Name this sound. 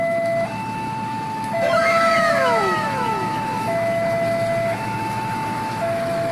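level crossing alarm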